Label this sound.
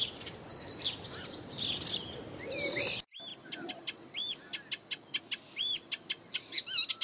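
birds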